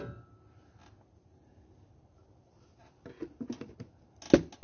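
Sharp plastic clicks and taps from handling a container of buffing compound and its lid, a few scattered ones and then a quick cluster of louder clicks near the end.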